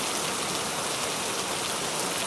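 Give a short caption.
Steady rain falling, a dense even hiss flecked with the patter of individual drops, unchanging throughout.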